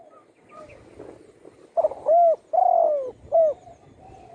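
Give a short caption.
Spotted dove cooing.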